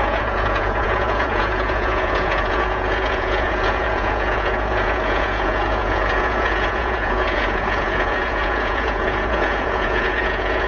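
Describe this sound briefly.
Vibratory bowl feeder humming steadily while stainless steel billets rattle and clatter around its spiral track.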